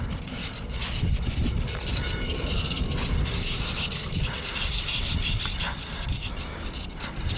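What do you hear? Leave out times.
Rubbing and scraping from hands handling the foam airframe of a UMX A-10 Thunderbolt II RC plane and pressing tape over its battery, with irregular low rumbling from wind on the microphone.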